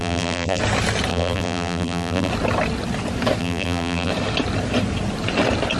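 Two people chewing fresh bites of crispy fried chicken sandwiches, with scattered small crunches and mouth clicks over a low steady hum.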